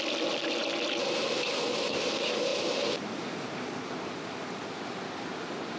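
A loud rushing noise with scattered crackles lasts about three seconds and then cuts off sharply. It gives way to a steady, quieter wash of harbour ambience over calm water.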